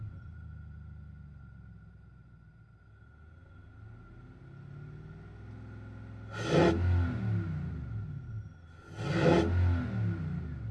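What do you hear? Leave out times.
Nissan Y62 Patrol's 5.6-litre petrol V8 heard at the mouth of its 5-inch stainless snorkel, with induction sound drawn through the intake.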